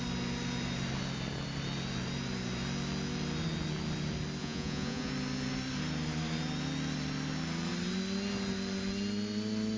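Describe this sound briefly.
TBS Discovery quadcopter's electric motors and propellers whining: several tones that shift up and down as the throttle changes, heard from the drone's own onboard camera.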